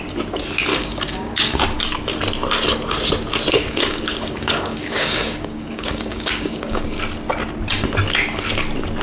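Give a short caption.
Close-miked chewing and biting of a man eating rice and meat curry by hand: wet mouth sounds with irregular crunchy bites.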